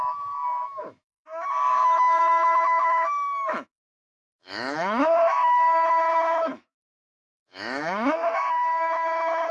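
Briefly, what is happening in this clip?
A cow bellowing.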